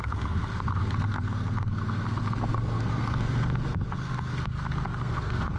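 V-twin adventure motorcycle engine running steadily at low revs on a rough downhill track, with scattered clicks and knocks over it.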